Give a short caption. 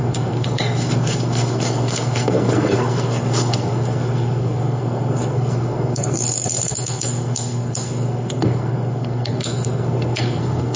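A hand hex driver running small flat-head screws into a carbon-fibre drone frame: about four short bursts of rapid clicking, with separate sharp clicks between them.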